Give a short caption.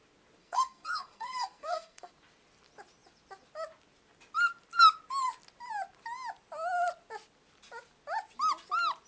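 Two-week-old puppy crying.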